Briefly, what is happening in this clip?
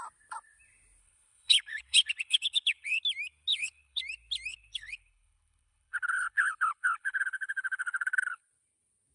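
White-rumped shama singing in bursts of quick, varied whistled notes that slide up and down.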